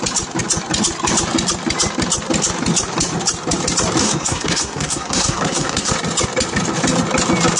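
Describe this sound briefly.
Two-wheel power tiller's single-cylinder diesel engine running steadily, with a fast, even beat of firing strokes and no stalls or pauses.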